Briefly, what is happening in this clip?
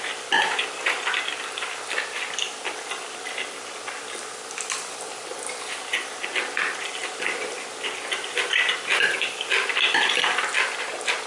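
Close-up eating sounds: wooden chopsticks clicking and scraping on a ceramic plate as side dishes and rice are picked up, with soft chewing between. The clicks are small and scattered.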